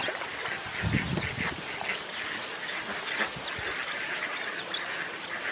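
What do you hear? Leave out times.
Ducklings peeping, many short high calls overlapping.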